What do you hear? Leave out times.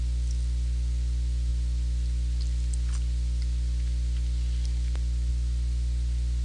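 Steady low electrical hum, several held tones stacked together, with a few faint light ticks.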